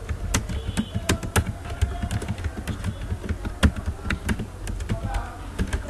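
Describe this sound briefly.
Typing on a computer keyboard.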